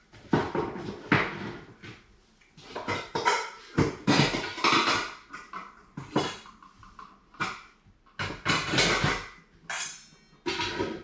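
Cookware and dishes being handled, with irregular knocks and clattering, some with a short metallic ring, as breakfast cooking gets under way.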